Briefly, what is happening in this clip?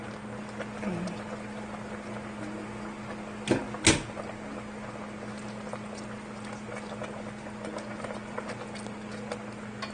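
A steel pot of vegetable broth simmering, over a steady low hum.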